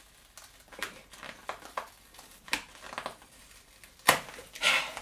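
Accessory packaging being worked open by hand: crinkling and rustling with scattered small clicks, a sharper snap about four seconds in, then a brief rustle.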